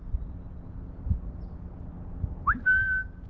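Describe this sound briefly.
A person whistling to call a cat.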